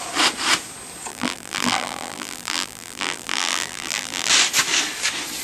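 Irregular short crunching and rustling noises, a few a second, with the longest and loudest about three seconds in.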